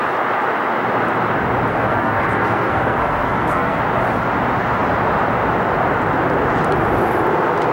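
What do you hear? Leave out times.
Jet noise from a Boeing 767 airliner's twin engines on approach to landing: a steady, broad rushing sound.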